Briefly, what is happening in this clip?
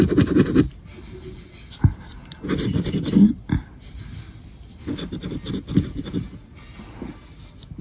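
A round scratcher token rubbing the scratch-off coating from a Red Hot Bingo scratchcard.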